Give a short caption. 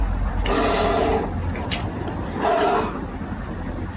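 A rock climber's forceful breaths, pushed out with effort while working through hard moves on a steep route.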